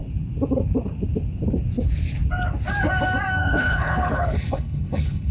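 A rooster making a few short clucks, then crowing once in a drawn-out, fairly even call of about two seconds near the middle.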